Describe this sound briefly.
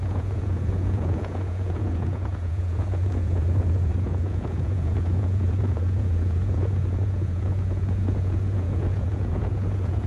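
Chevrolet S10 pickup's stock four-cylinder engine pulling hard, a steady low exhaust drone under load.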